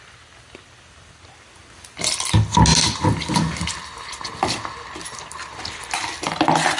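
After a couple of seconds of silence, kitchen handling sounds as vinegar is spooned into hot, bubbling candy syrup in a nonstick pot. There is a single loud thump about two and a half seconds in, then light clinks of a metal measuring spoon against the pot.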